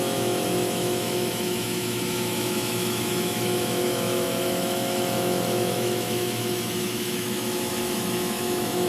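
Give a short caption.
CNC milling machine cutting a metal mould with an end mill: a steady machining whine with several wavering tones and a pulsing hum underneath.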